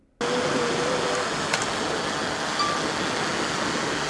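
Steady rushing outdoor background noise, starting about half a second in, with a faint short tone early on and a single click a little before two seconds in.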